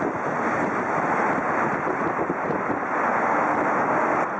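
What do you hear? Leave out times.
Steady outdoor harbour noise with wind on the microphone.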